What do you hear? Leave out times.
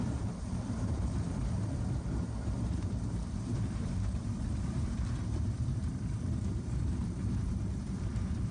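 Cessna 210's six-cylinder piston engine and propeller drone low and steady, heard from inside the cabin through a grass-strip landing.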